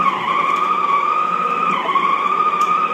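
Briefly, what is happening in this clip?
Shark Sonic Duo floor scrubber's motor running with a steady high-pitched whine while buffing polish into a hardwood floor.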